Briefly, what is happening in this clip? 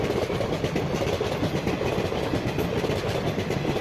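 Indian Railways passenger coaches rolling past close by, wheels clattering on the track.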